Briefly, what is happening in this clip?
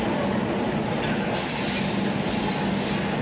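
Glassworks machinery running with a steady hum.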